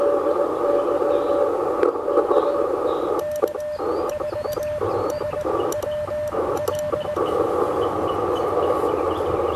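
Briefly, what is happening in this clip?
Mission RGO One transceiver's receiver hiss carrying a steady CW tone.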